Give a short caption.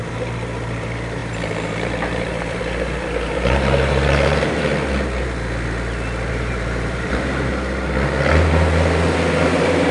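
Norcar A72 mini loader's engine running steadily.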